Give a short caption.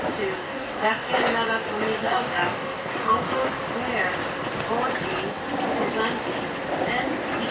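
Kintetsu electric commuter train running along the track, heard from inside the leading car, with steady running noise and wheel-on-rail clatter; voices come and go over it.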